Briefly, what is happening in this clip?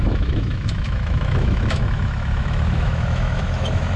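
Off-road 4x4's engine running steadily at low revs.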